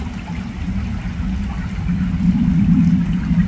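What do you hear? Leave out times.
Shallow river water running over stones.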